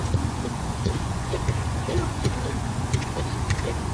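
Football being kicked and juggled on an outdoor court: a string of faint, sharp taps of foot on ball, about one every half second to a second.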